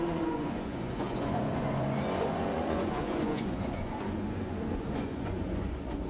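Volvo 242 GT's inline-four engine heard from inside the cabin, running under changing throttle with the revs rising and falling.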